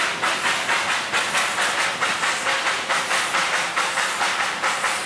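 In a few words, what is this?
steam locomotive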